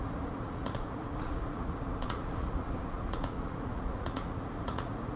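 Computer mouse clicking: about five single clicks, roughly one a second, over a faint steady background hum.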